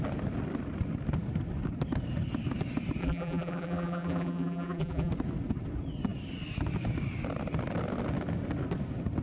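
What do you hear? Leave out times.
Large aerial fireworks display at full intensity: a dense, continuous barrage of bangs and crackling shell bursts.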